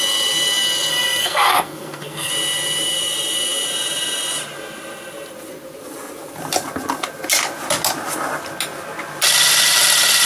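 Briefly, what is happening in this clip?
Super 8 film camera running its motor and film transport: two short steady whirring runs, a few clicks.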